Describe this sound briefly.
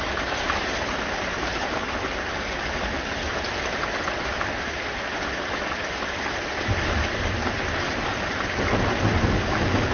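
Steady rain hissing.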